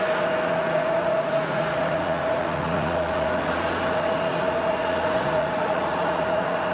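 Jet airliner engines running steadily: a broad, even rush with one constant whine held at the same pitch throughout.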